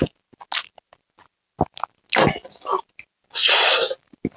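Close-miked chewing of grilled chicken: a string of short wet smacks and clicks from the mouth, with one short noisy breath about three and a half seconds in.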